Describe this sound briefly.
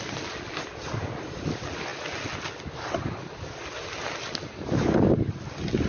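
Pure charcoal crumbled by gloved hands onto a hard floor.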